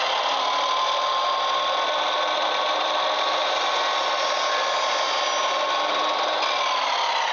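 Chicago Electric 12-inch double-bevel sliding compound miter saw running at full speed with a steady high whine. About six and a half seconds in, its pitch begins to drop as the blade is lowered into wooden trim for a bevel cut.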